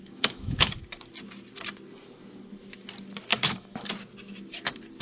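Stacked 45 rpm vinyl records clacking against each other as they are flipped through one by one in a box: a series of irregular sharp clicks.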